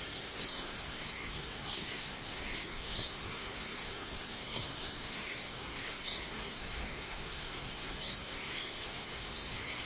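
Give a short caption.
Outdoor wildlife ambience: a steady high-pitched insect drone.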